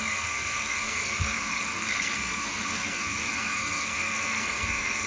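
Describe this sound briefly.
Shower spray running steadily: a continuous hiss with a steady high whine in it. About four short, high-pitched sounds stand out above it at intervals.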